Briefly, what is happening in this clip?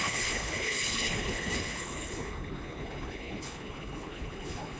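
ScotRail Class 380 electric multiple unit pulling away from the platform. Its traction motors whine, rising in pitch as it gathers speed.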